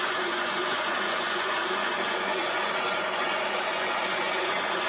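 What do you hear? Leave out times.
Metal lathe running under power with a steady mechanical whine of motor and gearing.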